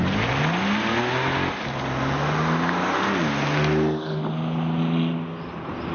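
BMW M2 Competition's 3.0-litre twin-turbo inline-six engine and exhaust accelerating hard past: the revs climb and drop back at each upshift. From about halfway through the engine note settles to a steadier drone.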